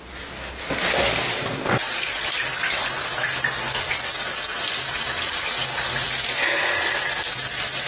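A shower running, water spraying steadily onto a tiled floor and bare skin, coming on about one and a half seconds in after a couple of light knocks.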